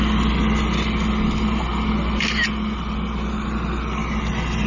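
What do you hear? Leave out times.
Steady low hum of the Kushiro Shitsugen Norokko train's diesel locomotive idling while the train stands.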